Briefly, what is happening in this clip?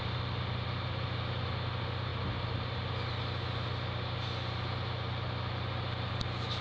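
Steady hum of a standing steam excursion train's idling machinery, with a faint high whine on top and a few faint clicks.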